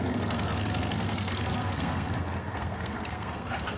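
Two V-twin motorcycles, a Suzuki Intruder and a Harley-Davidson Sportster, running loud at a drag-strip start line, the sound easing slightly after about two seconds.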